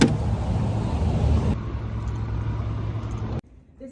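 Street traffic: a car going by, a steady rush of engine and tyre noise with a low hum, cutting off suddenly near the end.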